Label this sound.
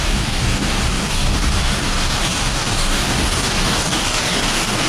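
waterfall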